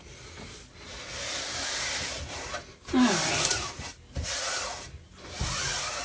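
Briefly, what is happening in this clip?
Hands rubbing a silkscreen transfer flat against a glass window pane, pressing it down so it sticks.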